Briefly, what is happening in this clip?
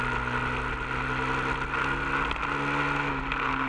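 Honda CRF100F dirt bike's single-cylinder four-stroke engine under hard riding, heard close up from the bike. Its pitch climbs steadily as it accelerates along the straights and drops sharply several times as the throttle is rolled off or a gear is changed for the turns.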